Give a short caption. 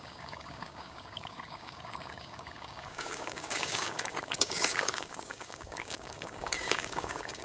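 Thick curry bubbling at a rolling boil in a metal pan over a wood fire, a dense popping and burbling.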